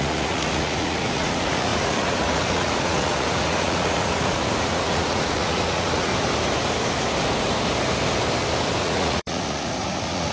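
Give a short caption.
Creek water rushing over rocks and small cascades.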